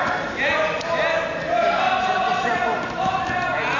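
Shouting from the sidelines of a wrestling bout, echoing in a gymnasium: several drawn-out yelled calls follow one another.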